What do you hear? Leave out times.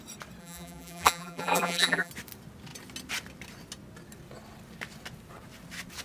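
Iron blacksmith's tongs clinking and rattling against a red-hot steel bearing ring and the iron tools at the forge: scattered light metallic clicks.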